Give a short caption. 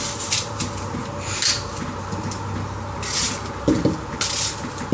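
Paring knife cutting the cores out of green apple quarters held in the hand, with scattered small clicks and taps and a few louder knocks as the knife and apple pieces meet the plastic cutting board.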